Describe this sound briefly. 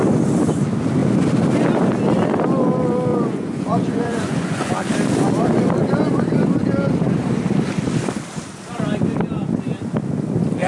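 Wind buffeting the microphone over the steady noise of a sportfishing boat's engine and its churning wake at the stern. Faint voices come through now and then.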